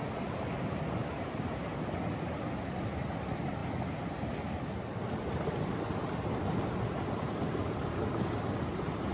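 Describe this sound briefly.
Fast-flowing mountain stream running over rocks, a steady, unbroken rush of whitewater.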